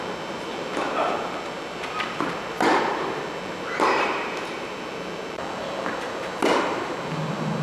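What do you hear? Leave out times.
Tennis rally.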